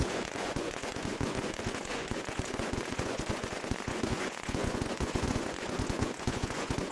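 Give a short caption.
A continuous barrage of firecrackers: dense, rapid bangs packed so closely that they run together into one steady, unbroken crackle.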